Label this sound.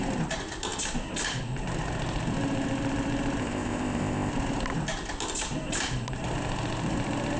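sewing machine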